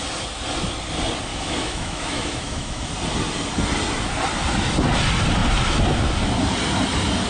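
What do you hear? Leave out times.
Pressure washer running and spraying water, a steady loud hiss of spray that swells and fades as the jet moves.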